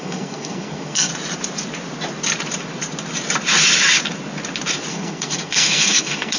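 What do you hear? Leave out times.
Adhesive-backed LED strips being peeled off an aluminium batten's backing plate: repeated scratchy tearing pulls amid many sharp clicks.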